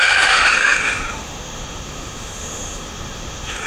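A cat calling twice: a rough, drawn-out call at the start that fades after about a second, and another beginning near the end.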